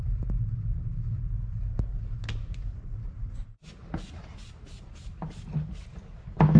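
Hands handling bike parts and decal material: scattered small clicks and taps over a low steady hum. The hum cuts off a little past halfway, and a louder knock comes near the end.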